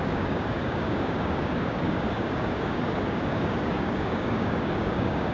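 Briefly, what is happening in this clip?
Steady, unbroken rush of Yosemite Falls running heavy with water.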